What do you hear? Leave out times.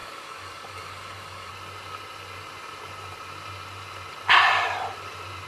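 Bacon frying in a pot on a gas hob, sizzling and crackling, with the utensil that stirs it clicking and scraping against the pot.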